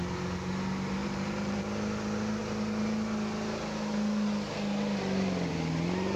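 Diesel pickup engine, a GM Duramax V8 turbodiesel, held at high revs under heavy load while pulling a weight-transfer sled. The revs dip and then climb back about five and a half seconds in.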